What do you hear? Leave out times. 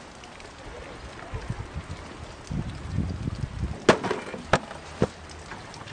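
Several sharp knocks and clunks on a wooden boat deck over a steady wash of wind and water.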